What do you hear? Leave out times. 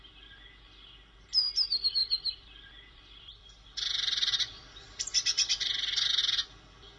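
Blue tit calling.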